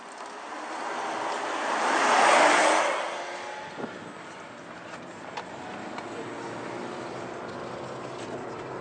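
Lamborghini Aventador Roadster's V12 exhaust building to a loud pass-by about two seconds in, then fading. It is followed by a steady engine and road drone heard from inside a car following it.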